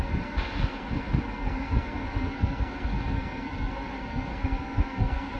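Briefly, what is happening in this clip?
Launch-pad ambience: low, irregular wind buffeting on the microphone over a steady hum.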